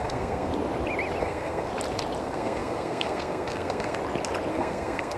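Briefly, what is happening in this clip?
Lakeshore ambience.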